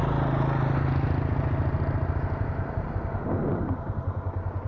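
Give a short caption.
Motorbike engine running while riding.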